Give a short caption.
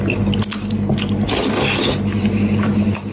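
Hands tearing apart a sauce-coated braised animal head: wet pulling of meat, with many sharp clicks and crackles as bone and cartilage separate. A steady low hum runs underneath.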